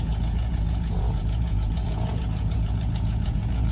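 Classic American cars' engines idling and pulling away at low speed, a steady low rumble with no change in pace.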